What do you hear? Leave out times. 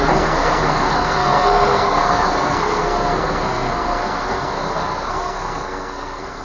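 Diesel multiple unit approaching and running past along the platform line.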